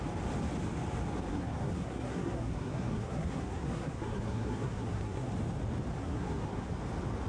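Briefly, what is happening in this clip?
Royal Enfield Scram 411's single-cylinder engine running steadily at highway cruising speed, heard under heavy wind rush on the microphone.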